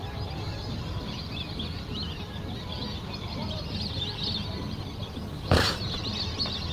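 A flock of migratory birds calling faintly, many quick, overlapping high chirps and whistles over a steady low background rumble. A single short knock about five and a half seconds in.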